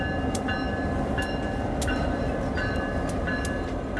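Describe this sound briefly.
Two diesel-electric road-switcher locomotives running coupled together, their engines growing steadily louder as they approach and pass close by, with sharp clicks from the wheels on the rails.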